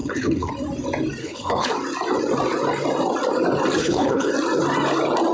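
Shallow river water rushing over a stony bed, a steady noisy wash that gets louder about one and a half seconds in, with a faint low hum underneath.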